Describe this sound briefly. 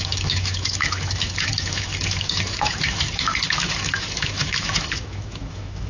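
Eggs cracked and dropped into a metal bowl: a series of separate sharp knocks and clinks.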